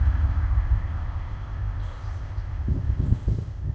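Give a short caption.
Freight train's tank cars rolling past close by: a steady rumble of wheels on the rails.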